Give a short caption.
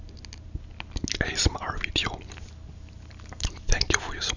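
A man whispering close to a sensitive microphone, with frequent wet mouth clicks and smacks between the words.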